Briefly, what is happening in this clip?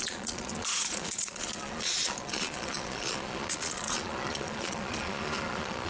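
Close-miked eating of a flaky ham-and-cheese pastry: the crisp crust crackles and crunches as it is torn and chewed.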